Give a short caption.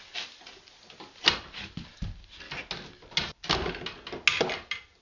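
Irregular metal knocks and clunks from a snowmobile's front suspension as the lower A-arm is worked loose and pulled free by hand, with a few heavier thumps among lighter clicks.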